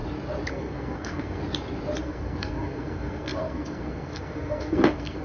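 Close-up eating sounds of someone chewing soft fruit: wet mouth clicks and smacks several times a second over a low steady hum, with a louder short knock about four and a half seconds in.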